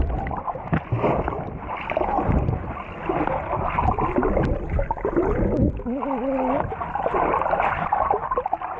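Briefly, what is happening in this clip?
Muffled, continuous rumbling and sloshing of seawater picked up by a camera held underwater, with the high end cut off.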